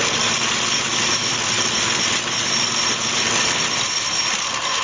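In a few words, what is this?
lathe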